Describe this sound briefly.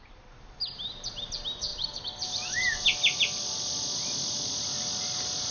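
Songbirds calling around feeders: several short, fast trills and small rising chirps scattered through the clip.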